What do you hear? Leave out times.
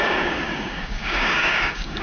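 A person's breathing close to the microphone: slow, even breaths in and out, about four of them.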